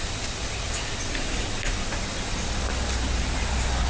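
Round diamond-painting drills pressed one at a time onto a sticky canvas with a drill pen: a few sparse, light clicks, the clearest a little before the middle.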